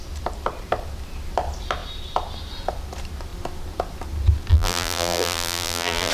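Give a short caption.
A woodpecker pecking at aspen bark.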